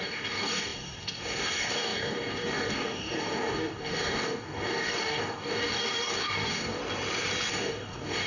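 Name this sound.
brake drum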